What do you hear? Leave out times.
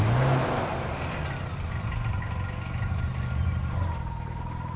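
Toyota Van being started.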